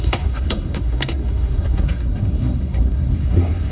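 Steady low rumble of a parked airliner's cabin ventilation, with a few sharp light clicks and metallic rattles in the first second and a half as the seatbelt buckle and seat are handled.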